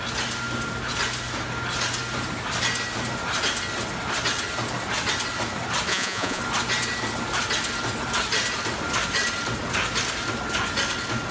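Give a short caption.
JK-AW-1200 automatic chicken cage mesh welding machine running, giving an even, repeating clatter of welding and wire-feeding strokes over a constant high whine.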